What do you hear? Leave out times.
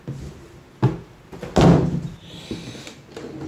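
Cardboard board-game pieces and box being handled: a folded game board is moved off the box insert, giving a few dull knocks and scrapes.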